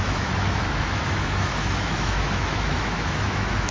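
Steady street traffic noise with a constant low engine hum from passing or idling vehicles.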